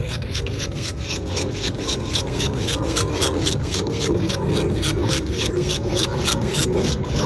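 Hand trigger spray bottle pumped rapidly, about five quick hissing squirts a second, misting cleaner onto a carpet floor mat.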